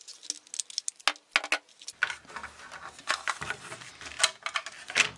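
Irregular plastic clicks and snaps as the housing of a Kidde smoke detector is pried apart, its retaining tabs worked loose one by one.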